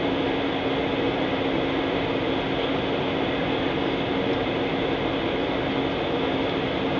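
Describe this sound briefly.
Steady cabin noise of a jet airliner taxiing, heard from inside the cabin: an even rushing sound with two steady low hum tones.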